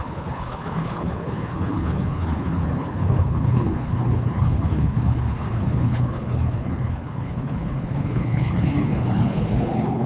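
Street traffic: vehicle engines running with a steady low rumble, one of them rising in pitch near the end.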